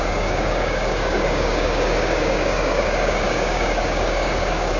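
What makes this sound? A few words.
sprayer engine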